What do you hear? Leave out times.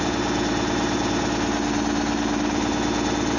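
Mack Granite garbage truck's diesel engine running steadily at idle while it powers the hydraulic knuckle-boom crane lifting a loaded Bagster bag. The steady hum shifts in pitch briefly a few times.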